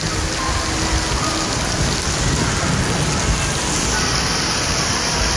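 Rain falling steadily onto wet paving and puddles.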